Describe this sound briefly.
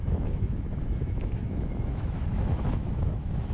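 Low wind noise buffeting the microphone of a bicycle-mounted action camera while riding.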